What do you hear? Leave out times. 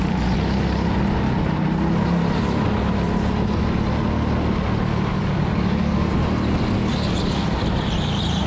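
Go-kart running at speed, heard from on board the kart: a loud, steady drone that holds through the lap with no let-up.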